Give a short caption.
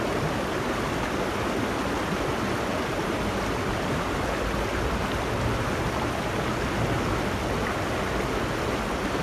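Steady rush of flowing stream water.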